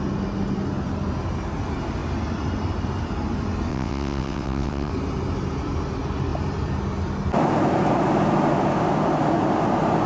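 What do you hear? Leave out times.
Steady in-flight drone of a Boeing 777-200ER heard from inside the aircraft.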